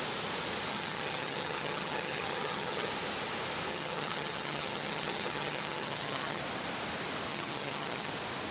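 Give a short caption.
Steady rushing roar of water pouring through the gates of a canal head regulator and falling into the deep channel below.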